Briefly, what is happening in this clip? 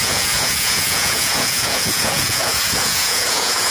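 High-pressure washer jet spraying water onto a truck's steel wheel rim and tyre: a loud, steady hiss with the spatter of water coming off the wheel, its tone wavering as the jet moves over the surface.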